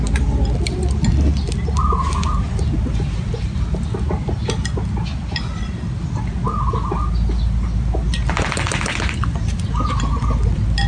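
Village yard ambience: a bird calling three times in short, even calls a few seconds apart, over a steady low rumble. Light clicks of a metal spoon against ceramic bowls, and a short rapid rattling burst about eight and a half seconds in.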